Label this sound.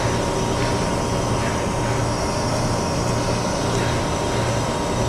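machinery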